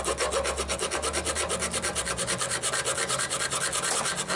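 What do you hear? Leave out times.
Steel hand file rasping back and forth on the steel muzzle end of an AK pistol barrel, smoothing down a sharp edge. The strokes come in long runs.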